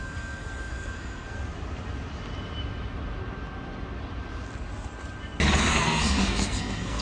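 Steady low outdoor rumble; about five and a half seconds in, a sudden, louder rustling noise begins as the phone is swung and handled.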